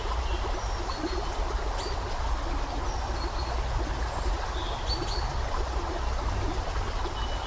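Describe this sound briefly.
Small shallow stream trickling steadily over a muddy bed, with a low rumble underneath. Short bird chirps come and go throughout.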